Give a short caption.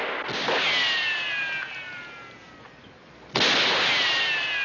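A gunfight.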